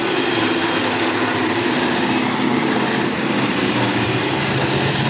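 Engines of several demolition derby trucks running together, a loud steady din whose pitch shifts up and down as the trucks drive around.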